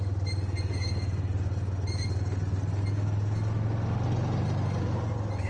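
A vehicle running steadily, heard from on board during a ride: an even, low rumble throughout.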